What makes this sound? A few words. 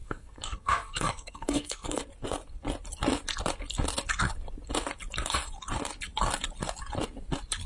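chewing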